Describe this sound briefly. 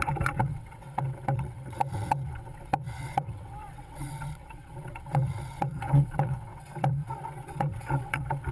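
A racing sailboat under way, heeled in choppy water: a steady, surging rush of water along the hull, with frequent sharp knocks and clatters.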